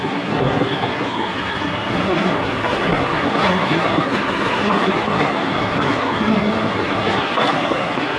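Electric trams rolling slowly over station tracks: steady wheel-on-rail rolling noise with scattered clicks as the wheels cross rail joints and points.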